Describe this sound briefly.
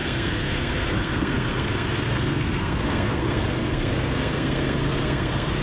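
Dirt bike engine running steadily while the bike is ridden along a trail, its engine note rising and falling a little as the rider works the throttle.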